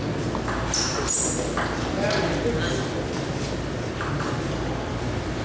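Table tennis hall between points: two sharp, high clicks about a second in, the second with a brief ring, over a low murmur of spectators' voices.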